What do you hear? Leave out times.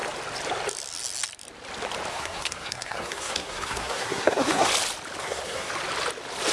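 Running river water with splashing at the surface as a hooked rainbow trout is played on a fly rod.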